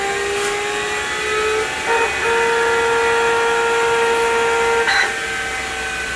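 Commodore 900 computer powering up: a steady whine from its spinning hard disk and fan, slowly rising in pitch, then stepping up with a click about two seconds in and dropping back a little with another click about five seconds in, over a low hum.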